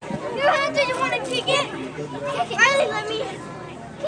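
Children's voices calling out and talking among the spectators, after a brief gap just after the start where the recording cuts.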